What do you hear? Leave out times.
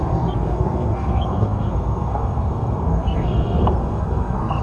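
Birds calling with short, scattered chirps over a steady low outdoor rumble.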